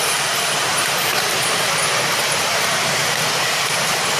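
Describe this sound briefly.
Steady outdoor background hiss with a few faint, scattered clicks.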